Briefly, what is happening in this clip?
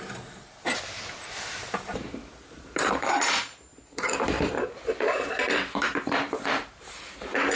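Clinking and clattering of metal hand tools and parts handled on a wooden workbench, mixed with knocks of wood.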